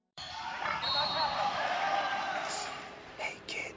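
Ambient sound of a busy gym in a large hall, cutting in suddenly about a third of a second in: a murmur of voices and equipment noise, with a few sharp thuds near the end.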